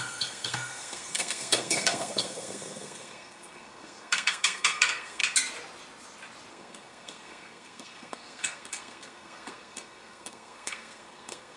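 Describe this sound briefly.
Metal clinks and rattles as a bicycle wheel is handled and a wheel alignment gauge is set against its rim, in several short clusters, some with a brief metallic ring.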